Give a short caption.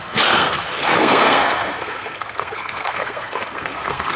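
A crowd of fish thrashing and splashing in shallow muddy water at the bank, a continuous churning.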